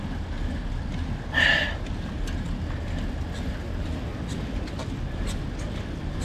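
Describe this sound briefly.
Steady low rumble of wind and road noise on a bicycle-mounted camera's microphone as a road bike climbs slowly on asphalt, with scattered light ticks.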